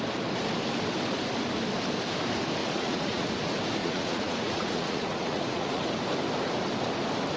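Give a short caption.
Whitewater rapids on a creek, a steady, unbroken rush of water tumbling over rocks.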